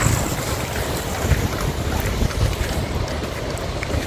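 Wind buffeting a phone microphone with an uneven low rumble, over the steady hiss of ocean surf.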